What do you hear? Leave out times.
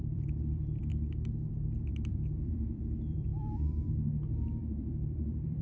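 A cat purring steadily close to the microphone, a low even rumble.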